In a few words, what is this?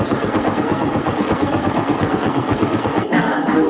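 engine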